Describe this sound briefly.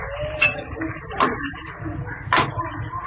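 Chopsticks knocking and clinking against an aluminium saucepan while stirring boiling instant noodles: a series of sharp, irregular clinks over a faint steady hiss.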